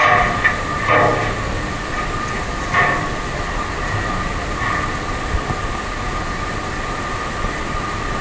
Binckhorst Harbor Saturnusstraat
contact mic on container facing dry bulk terminal